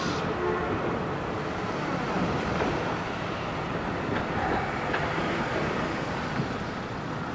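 Hankai Tramway Mo 701-series tram rolling slowly in on its approach to the stop: a steady low rumble of wheels on rail and traction motors, with a few faint clicks.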